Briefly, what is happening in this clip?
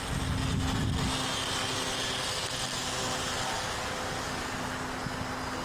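Propeller motor of a radio-controlled powered kite humming steadily as it flies overhead.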